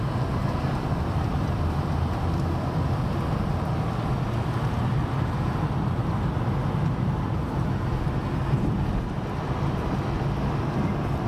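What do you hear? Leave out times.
Car interior noise while driving: a steady low rumble of engine and tyres on the road, heard from inside the cabin.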